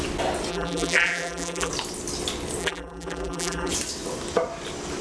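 Crisp nori crackling and crunching as a sushi hand roll is bitten into and chewed close to the microphone, an irregular run of small crackles with brief pauses.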